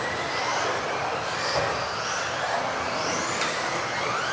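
Several electric off-road RC buggies racing, their motors whining up and down in pitch as they accelerate and slow for the corners, over a steady rush of tyres and motors.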